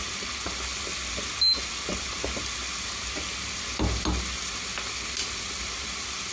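Artichoke slices sizzling steadily in a pan. A short high beep comes about a second in, and a few sharp clinks of a utensil against the cookware come near the middle and once more a second later.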